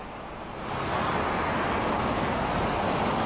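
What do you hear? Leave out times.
Motor vehicle noise outdoors.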